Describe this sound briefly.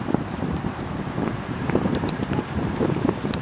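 Bicycle ride heard from the moving bike: tyres rolling on pavement and wind on the microphone, with occasional sharp clicks and rattles.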